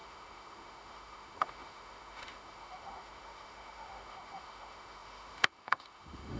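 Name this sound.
train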